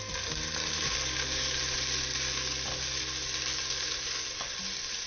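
Chopped onion and leek sizzling steadily in olive oil in a stainless-steel stockpot as they are stirred: the start of a refogado, the vegetables sweating gently.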